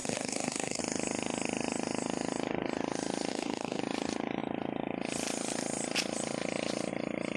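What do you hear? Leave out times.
A vehicle engine running steadily.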